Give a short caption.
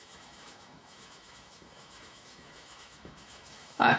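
Light green coloured pencil scratching faintly on paper in short, irregular strokes as small swirls are shaded in.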